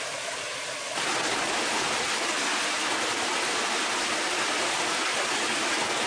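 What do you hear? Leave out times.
Small forest stream running over rocks: a steady rush of water.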